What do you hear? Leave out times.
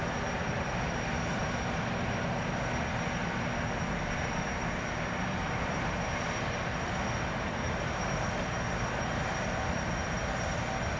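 Jetfoil's gas turbines running at the pier: a loud, steady rush with a thin, steady high whine over it.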